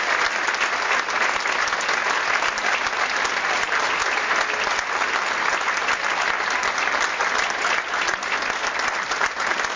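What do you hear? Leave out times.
Large audience applauding steadily.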